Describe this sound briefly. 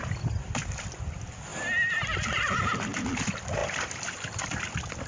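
Horse's hooves stepping through a shallow water obstacle and onto gravel, a scatter of sharp footfalls.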